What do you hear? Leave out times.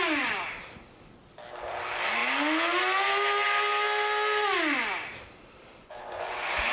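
Nutr nut-milk maker's blade motor running its self-clean cycle with water inside.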